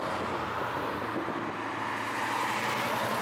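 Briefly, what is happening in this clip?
A car engine accelerating hard.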